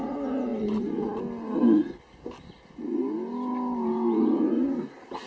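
Lions calling at close quarters: two drawn-out vocal calls, the first lasting about two seconds and loudest at its end, the second, about halfway through, rising and then falling in pitch.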